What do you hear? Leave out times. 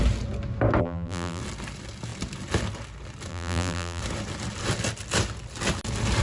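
Plastic bread bag crinkling and rustling as a slice of sliced bread is taken out, with a few sharp knocks.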